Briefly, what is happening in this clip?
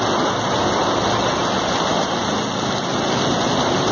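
Heavy monsoon rain pouring onto a flooded street: a steady loud hiss.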